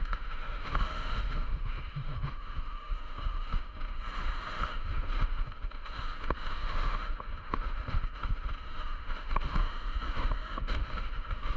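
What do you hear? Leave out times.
Talaria Sting electric dirt bike being ridden over dirt, its electric motor whining with a pitch that drifts up and down as the throttle changes, over wind buffeting the microphone and tyre rumble.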